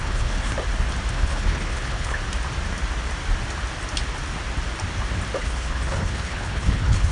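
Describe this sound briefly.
Steady rain falling in a thunderstorm, with many separate drops ticking close by. A few brief low rumbles rise and fade at intervals.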